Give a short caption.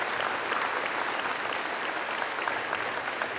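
Audience clapping.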